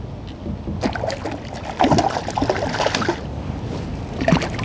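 Water splashing and trickling beside a kayak, busiest for about two seconds in the middle, with one sharp splash-like sound near the end.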